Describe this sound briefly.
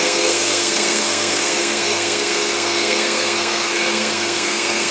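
Steady mechanical hum and whir of running machinery, with a low throb pulsing regularly underneath and a high hiss.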